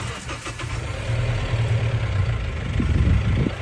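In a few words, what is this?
vehicle engine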